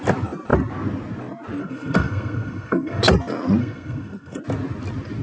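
Computer keyboard keys clicking in irregular keystrokes, with one sharper click about three seconds in.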